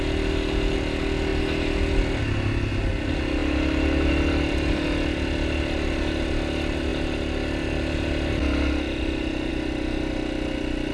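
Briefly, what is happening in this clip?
Yamaha XT250's single-cylinder four-stroke engine running steadily while the motorcycle rides along.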